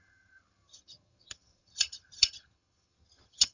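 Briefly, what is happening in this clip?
Large hand scissors snipping through a sheep's fleece in quick, crisp cuts, mostly in pairs or threes and repeating steadily as the wool is sheared off by hand.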